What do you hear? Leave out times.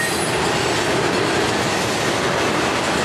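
Freight cars of a long mixed train (open hoppers, covered hoppers and tank cars) rolling past close by. There is a steady rumble and rush of steel wheels on rail, with clickety-clack over the rail joints. Now and then a faint high squeal comes from the wheels.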